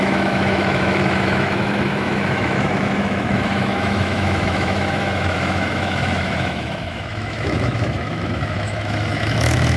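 Swaraj 843 XM tractor's three-cylinder diesel engine running steadily while the tractor drives with its trolley. The engine sound dips a little about seven and a half seconds in and picks up again near the end.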